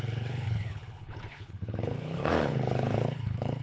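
Small pit bike engine running hard under throttle while the bike is held in a wheelie, its pitch rising and falling as the throttle is worked, louder in the second half.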